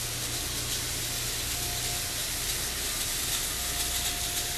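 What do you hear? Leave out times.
Several N-scale model diesel locomotives running along straight track at once: a steady hiss of small motors and wheels on rail.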